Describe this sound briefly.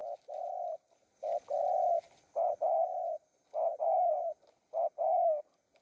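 Spotted dove cooing over and over in a continuous run of short, repeated coo phrases.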